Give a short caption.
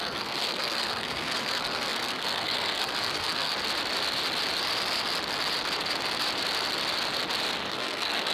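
Wind rushing over the microphone of an action camera on a motorcycle riding at speed, a loud, steady, unbroken noise that buries the engine.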